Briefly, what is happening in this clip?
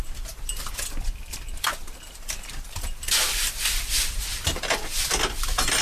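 Knocks, clatter and rustling of fish and gear being handled on a fishing boat's deck, over a steady low rumble.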